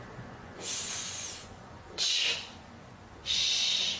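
A woman's voiceless consonant sounds hissed one at a time with no voice behind them: an "s", a short, sharp "ch", then a longer "sh", each about a second apart, demonstrating unvoiced consonants.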